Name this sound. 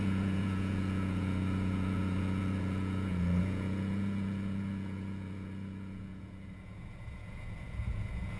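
farm machinery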